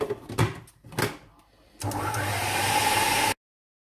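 A few sharp knocks of handling on the counter, then about two seconds in a Goldair food processor's motor starts and runs steadily, blitzing hummus to make it finer, before cutting off suddenly about a second and a half later.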